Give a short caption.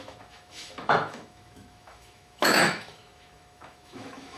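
Knocks, clanks and scrapes of hand tools and bolt hardware against the wooden TV cabinet and its plywood chassis shelf as a chassis bolt is worked loose from underneath.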